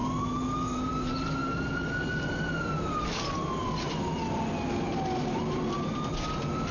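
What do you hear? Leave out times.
Fire engine siren heard from inside the cab while the truck runs to a call.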